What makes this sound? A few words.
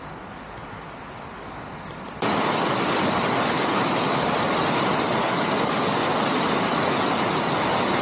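weir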